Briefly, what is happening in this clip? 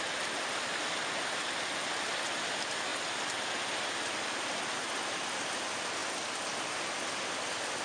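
Heavy rain falling steadily on rice paddies and surrounding vegetation, a dense, even hiss that does not let up.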